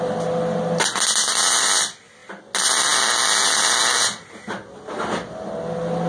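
Wire-feed (MIG) welder arc crackling on mild steel in two runs, the first about a second in and a longer one from about two and a half seconds in, welding a square steel hardy post to the plate. A steady hum sits before and after the welds.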